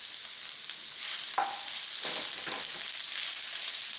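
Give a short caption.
Chopped bitter gourd sizzling steadily in hot oil in a frying pan, just added to the pan. A spatula stirs it.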